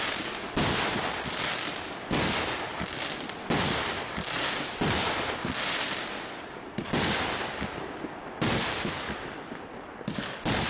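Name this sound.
fireworks cake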